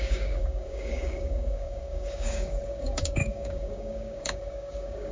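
A few sharp clicks of the front-panel buttons on a Pioneer AVIC-F550BH car head unit being pressed: two close together a little past two and a half seconds in and one more about a second later, over a faint steady hum.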